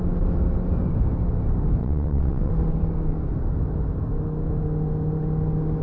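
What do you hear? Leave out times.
Motorcycle engine running under way.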